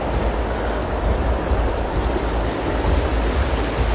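Steady rushing of a waterfall and stream swollen with snowmelt, with a deep rumble underneath.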